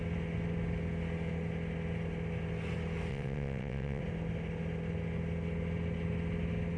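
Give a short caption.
Mitsubishi L300 pickup's diesel engine running steadily while driving, heard from inside the cab as a steady drone.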